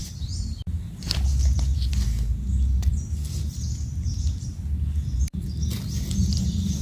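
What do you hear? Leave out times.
Dry fallen leaves crackling and rustling as someone moves through the leaf litter.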